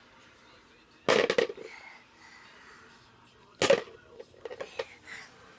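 Toy blocks clattering into a plastic bucket: two loud clatters, about a second in and near the middle, each a quick run of knocks, then a few lighter knocks near the end.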